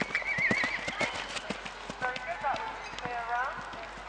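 A horse's hooves land and canter on grass turf just after a fence jump, a rapid run of thuds that is strongest in the first two seconds. A high wavering call is heard during the first second, and pitched voices come in during the second half.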